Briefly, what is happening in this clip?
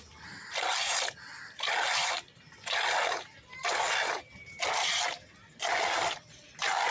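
Hand-milking a cow.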